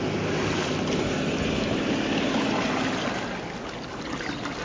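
Steady rush and splash of river water around a wooden dugout canoe as it is paddled, easing off a little after about three and a half seconds.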